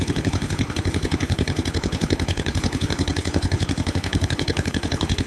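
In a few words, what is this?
tractor engine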